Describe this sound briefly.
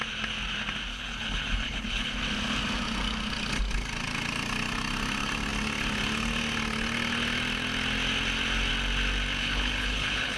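Racing kart engine at full race pace, picked up by an onboard camera. Its revs climb on the straights and drop off into the corners, over and over.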